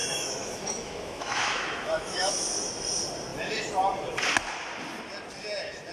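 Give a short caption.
Heavily loaded Olympic barbell with bumper plates during a clean and jerk.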